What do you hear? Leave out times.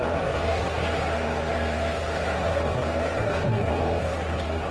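Compact tractor's engine running steadily while its rear-mounted rotary tiller churns up the soil.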